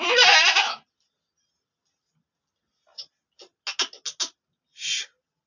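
Hyderabadi goat bleating once, a loud wavering call about a second long. A few seconds later come several short sharp clicks, then a brief breathy noise near the end.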